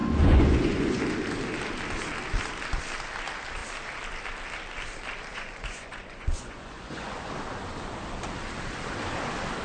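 A deep low thump about half a second in, then a crowd applauding, slowly fading.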